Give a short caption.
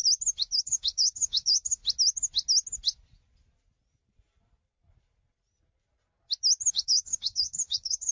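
Cinereous tit (gelatik batu) singing.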